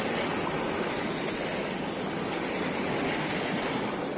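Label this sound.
river waves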